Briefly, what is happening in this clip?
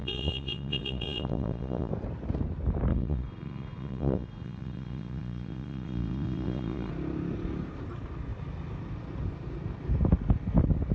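A KTM RC sport motorcycle being ridden.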